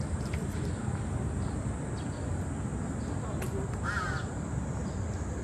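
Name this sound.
crow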